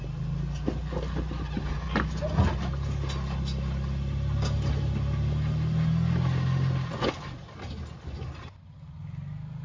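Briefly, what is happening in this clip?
Third-generation Toyota 4Runner engine running at low revs as the truck crawls over a rock ledge.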